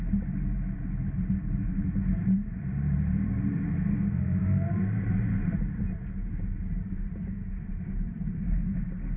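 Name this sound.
bus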